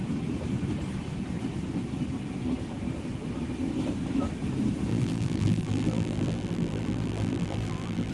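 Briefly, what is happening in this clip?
Suburban EMU train running, heard from its open doorway: a steady low rumble with wheel clatter on the rails while another passenger train runs alongside on the next track.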